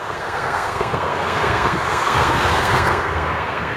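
A passing vehicle: a rushing noise over a low rumble that swells to a peak about two and a half seconds in, then eases off.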